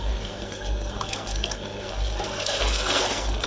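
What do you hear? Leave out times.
Clothes being rinsed by hand in a plastic tub.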